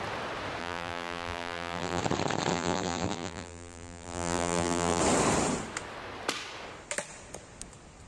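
Rushing mountain stream, heard for about a second and a half in the middle, between a stretch of crackling before it and a few sharp clicks after it.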